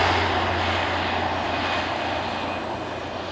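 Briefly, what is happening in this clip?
Crop-dusting airplane's engine and propeller fading steadily as it flies away after a low spraying pass, down to a faint distant drone.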